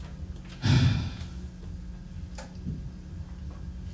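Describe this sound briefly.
A pause in speech.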